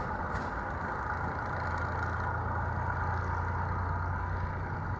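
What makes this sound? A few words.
diesel engine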